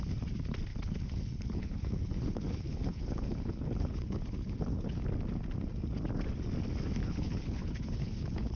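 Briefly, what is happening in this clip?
Wind rushing over the microphone of a mountain bike descending a dirt downhill trail at speed, with steady tyre rumble and many small knocks and rattles from the bike over the rough ground.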